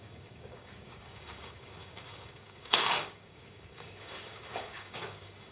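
A roll of paper towel is unrolled and pressed flat over perforated release film on a wing mould, making soft paper rustling. About halfway through comes one short, loud rustling crinkle, followed by a few softer rustles.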